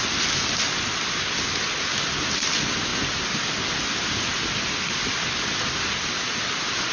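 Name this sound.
campfire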